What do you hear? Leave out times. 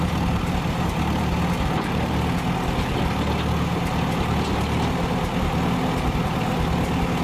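Old tractor's engine running steadily while it works its front-end loader.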